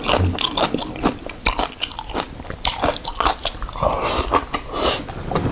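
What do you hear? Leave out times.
A person chewing a mouthful of green onion kimchi (pa-kimchi) with rice, with a quick, irregular run of crunches.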